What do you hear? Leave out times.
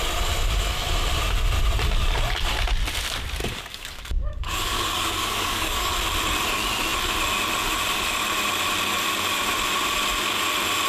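Greenworks G40PSF battery pole saw's electric motor and chain running steadily as it cuts through dry walnut branches. The sound comes in several stretches broken by sudden cuts.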